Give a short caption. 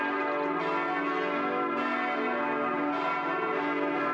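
Several bells of a German Protestant church ringing together in a full peal, their strokes overlapping into a continuous, even wash of tones.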